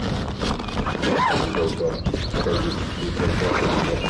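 A nylon sports backpack being handled and rummaged through: fabric rustling and light, irregular knocks from the gear inside.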